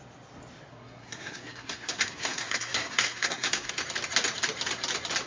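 A fork stirring beaten eggs rapidly in a nonstick omelette pan, clicking and scraping against the pan in a fast run of strokes from about a second in to about five seconds in. This is the quick scrambling of a classic French omelette as the eggs begin to set.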